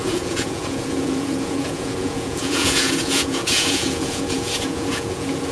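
Soft rustling and brushing as capacitors are handled and shifted on a cardboard work surface, twice near the middle, over a faint steady hum.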